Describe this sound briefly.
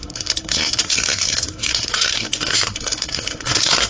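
Foil wrapper of a trading-card pack crinkling as it is torn open and the cards are pulled out.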